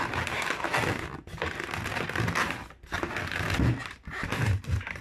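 Inflated latex modelling balloons (long twisting balloons) rubbing against each other and the hands as they are pushed and twisted together, in stretches with short pauses. A louder thump about three and a half seconds in.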